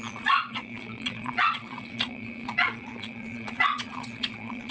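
A dog barking four times, about a second apart, over a steady hum.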